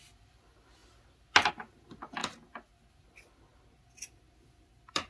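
Handheld scissors snipping through bulky yarn to cut the tail: a few short, sharp clicks in two clusters, about a second in and again near the end.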